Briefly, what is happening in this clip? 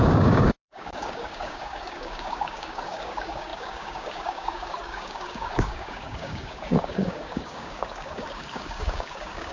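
A shallow stream trickling and gurgling steadily over stones.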